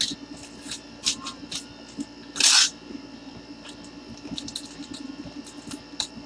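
Small handling sounds: a scatter of light, sharp clicks and ticks, with one louder rustle lasting a fraction of a second about two and a half seconds in, over a faint steady electrical hum.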